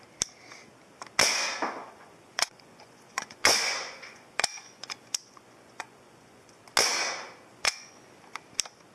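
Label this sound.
air rifle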